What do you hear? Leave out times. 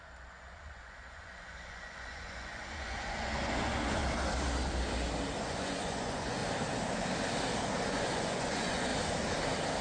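Class 52 'Western' diesel-hydraulic locomotive hauling a rake of coaches past at speed.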